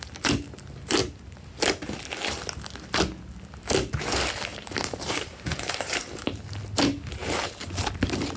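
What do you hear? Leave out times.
Hands kneading and squeezing thick, bubbly slime: irregular sharp sticky pops and clicks as it is pressed, folded and pulled apart.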